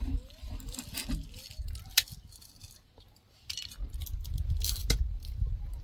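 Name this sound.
clinking objects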